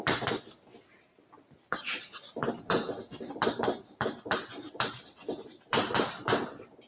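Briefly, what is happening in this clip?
Chalk writing on a chalkboard: quick runs of short scratches and taps as words are written.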